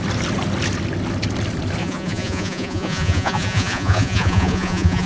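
A motorboat engine running with a steady low hum, under the splashing of small feet wading through shallow lake water.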